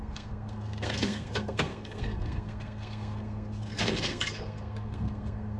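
Metal scrap clanking and clattering as pieces are pulled out and handled, in two bursts: about a second in and again around four seconds. A steady low hum runs underneath.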